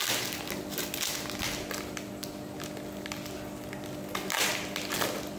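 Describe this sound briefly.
Bubble wrap and plastic packaging crinkling and rustling in irregular bursts as a parcel is cut open with scissors and unwrapped by hand.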